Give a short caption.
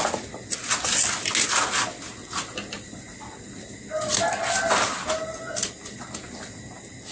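A whole cauliflower being broken apart by hand on a plastic cutting board.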